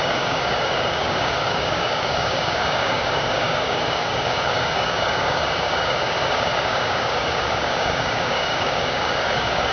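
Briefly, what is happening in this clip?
English Electric Lightning's two stacked Rolls-Royce Avon turbojets running steadily on the ground, the aircraft standing still. A constant rushing roar with a high whine held on one pitch.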